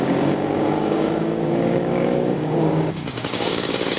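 Vehicle engines accelerating, heard from inside a car cabin, one steadily rising engine note. About three seconds in, the sound cuts abruptly to motorcycle engines heard in the open street.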